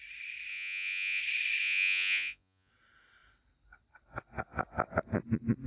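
A man's long "shhh" hush, growing louder for about three seconds, followed about four seconds in by a low, rapid, pulsing chuckle.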